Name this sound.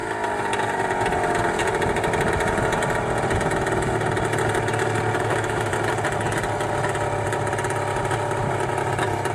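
snowmobile engine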